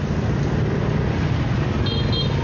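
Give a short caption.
Busy street traffic noise: a steady rumble of vehicle engines passing close by.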